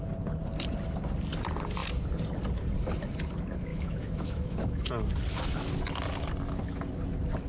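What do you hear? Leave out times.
Steady low rumble of wind on the microphone and choppy water around a small open fishing boat, with scattered short clicks and knocks from handling on board.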